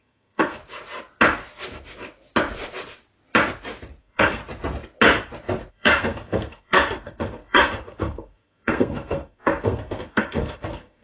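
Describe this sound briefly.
Large kitchen knife chopping oil-packed sun-dried tomatoes on a cutting board.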